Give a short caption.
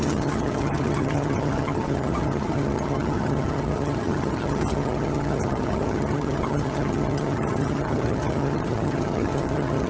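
A car being driven: steady engine and road noise.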